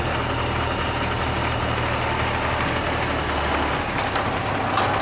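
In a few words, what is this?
tractor engine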